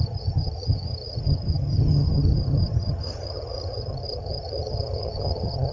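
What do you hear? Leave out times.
Insects chirping steadily in a rapid, even pulse.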